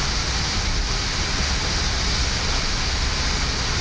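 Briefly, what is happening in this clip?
Heavy rain hitting a taxi's roof and windscreen, heard from inside the cabin over a steady rumble of tyres on the wet road and the engine.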